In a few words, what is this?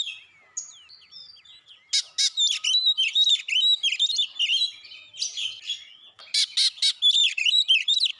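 magpie-robin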